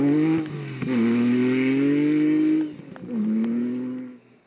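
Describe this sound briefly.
Off-road rally 4x4 engines driven hard on a dirt stage.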